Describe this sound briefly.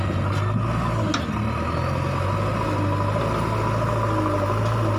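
JCB 3DX backhoe loader's four-cylinder diesel engine working under load as the front bucket digs into a soil heap and lifts it, its pitch stepping up and down with the work.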